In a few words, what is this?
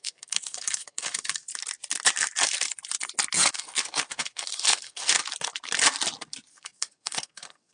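card pack wrapper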